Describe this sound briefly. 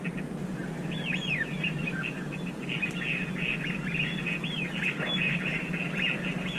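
A dense, continuous chorus of duck calls, many high chirping whistles overlapping.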